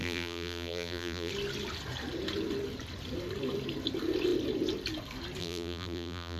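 Muddy rinse water pouring and trickling off the top of a plastic tub of soaked millet onto concrete, the tub tilted to drain it while the grain stays behind.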